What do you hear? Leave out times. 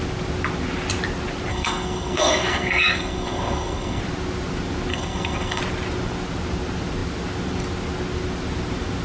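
A few light clicks and clinks of a metal spoon against foil tart tins as cheesecake filling is pressed and dropped into the mini crusts.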